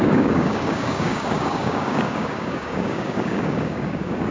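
Wind buffeting the microphone: a steady low rushing noise in gusts, easing a little toward the end.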